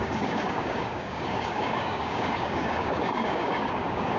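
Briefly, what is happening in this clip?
Red LHB passenger coaches of an express passing close by at about 90 km/h, wheels clattering rhythmically over the rail joints.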